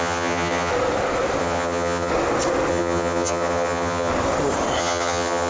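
Insects trilling steadily at one high pitch, with a single sharp click a little past the middle.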